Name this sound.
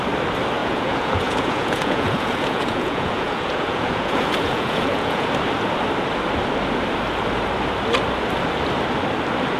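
river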